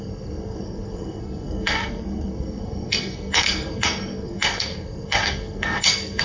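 Metal spoon clinking against a small ceramic dish as chopped green onions are spooned out: about ten light, ringing taps, beginning about one and a half seconds in.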